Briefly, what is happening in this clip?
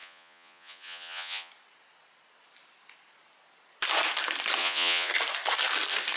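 Close-miked food-prep sounds: scattered short scrapes, taps and crinkles as a butter knife spreads cream cheese over a crisp toasted bagel and the toppings are handled.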